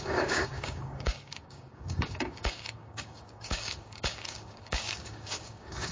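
HK USP airsoft pistol firing five single shots, each a sharp crack, spaced about half a second to a second and a half apart, with fainter ticks between them.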